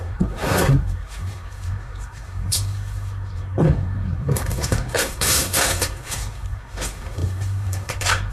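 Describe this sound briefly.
Rustling and crinkling as a Panini Obsidian football card pack's wrapper is opened and the cards are pulled out and handled.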